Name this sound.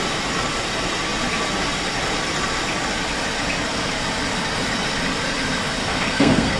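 goat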